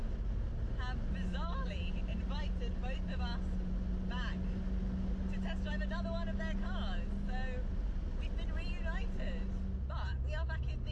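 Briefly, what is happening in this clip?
McLaren 570S Spider's twin-turbo V8 running steadily while cruising with the roof down.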